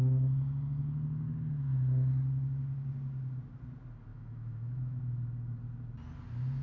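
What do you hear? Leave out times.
Ford FG Falcon XR6's inline-six breathing through a 2.5-inch Herrod mild-steel catback with only a middle muffler, the rear muffler and resonator removed, giving a deep bassy rumble.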